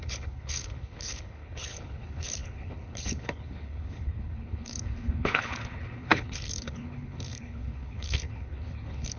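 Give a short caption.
Ratchet wrench clicking in short irregular runs while bolts are tightened down during a coil pack install.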